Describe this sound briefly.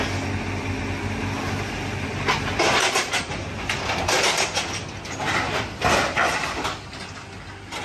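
Steady engine hum while a pickup truck is driven off a car-hauler trailer, with scattered metal knocks that turn into a run of loud clanks and bangs as it crosses the trailer's steel decks and ramps.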